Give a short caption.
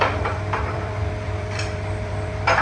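A plate of fruit being handled and set down on a glass tabletop.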